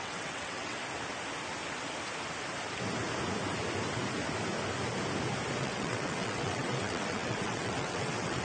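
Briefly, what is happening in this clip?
Mountain stream rushing over rocks and small cascades, a steady wash of water.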